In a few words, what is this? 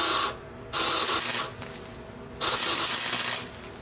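welder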